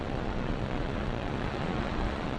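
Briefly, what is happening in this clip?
Ocean surf washing onto a sandy beach: a steady rushing hiss of breaking waves.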